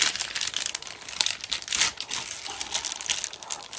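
Thin clear plastic bag crinkling and rustling in quick, irregular bursts as it is torn open and handled.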